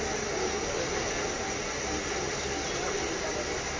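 Steady background hum and hiss of a busy room, with faint, indistinct voices in it.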